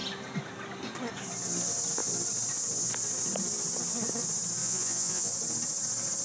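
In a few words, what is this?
insect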